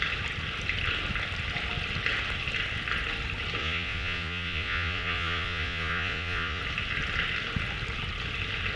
Houtrustweg, Den Haag - hydrophone rec inside a drain
Mic/Recorder: Aquarian H2A / Fostex FR-2LE
The Hague, The Netherlands, 1 May 2009